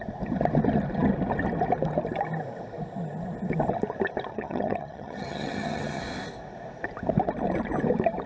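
Scuba regulator breathing heard underwater. A long bubbling exhale comes first, then a short hissing inhale just past halfway, then another burst of exhaust bubbles near the end.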